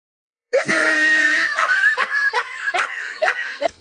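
A burst of loud laughter, a quick run of 'ha's, starting under a second in after a brief silence and dying away near the end.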